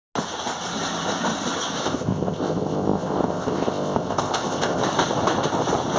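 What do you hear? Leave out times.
Passenger train running at speed: a steady rumble and clatter of carriage wheels on the rails, heard from an open carriage door.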